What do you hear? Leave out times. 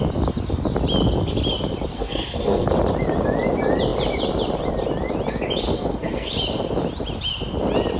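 Several songbirds singing and chirping, a busy chorus of short calls and trills, with a low rushing noise that swells and fades several times underneath.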